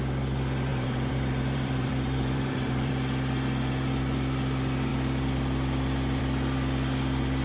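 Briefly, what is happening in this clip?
Kubota LX2610 compact tractor's three-cylinder diesel engine running steadily.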